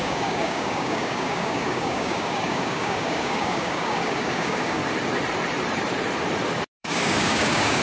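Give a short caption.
Floodwater rushing down a street in a loud, steady torrent.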